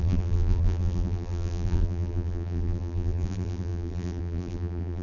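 Steady low rumble of a truck on the move, engine and road noise, easing off a little toward the end.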